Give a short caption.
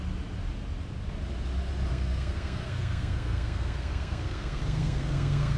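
Gas stove burner running under a pot of boiling noodles: a steady low rumble with a faint bubbling hiss.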